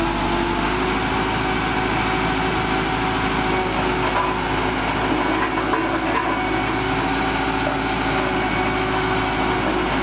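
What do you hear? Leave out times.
Diesel engine of a 1988 Caterpillar CS-433B vibratory drum compactor, running loudly.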